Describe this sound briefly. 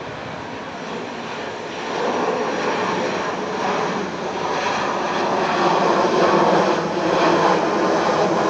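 Boeing 737-800 jet airliner with its gear down passing low overhead on approach.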